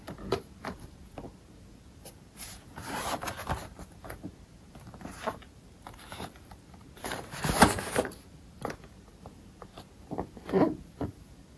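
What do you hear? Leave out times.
Hands handling a cardboard box.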